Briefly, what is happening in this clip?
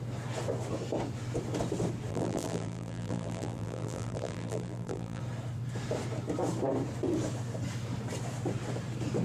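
Two grapplers rolling no-gi on foam mats: irregular thumps, slaps and scuffs of bodies and limbs shifting on the mat, with a few sharper thumps, over a steady low hum.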